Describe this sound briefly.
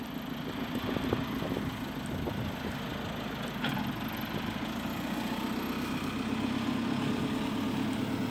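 JCB 3CX backhoe loader's diesel engine running, its pitch stepping up and down as the backhoe arm is worked, with a few sharp knocks.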